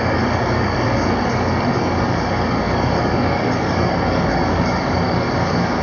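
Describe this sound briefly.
Steady rush of wind over the microphone, with faint scattered high ticks.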